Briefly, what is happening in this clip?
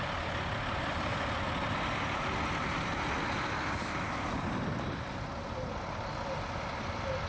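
Idling vehicle engines, among them a diesel semi truck, running steadily with a low hum and road noise; the mix shifts abruptly a few times.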